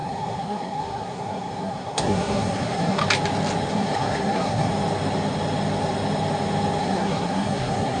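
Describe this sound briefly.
Steady mechanical hum with a constant whine, like a ventilation fan.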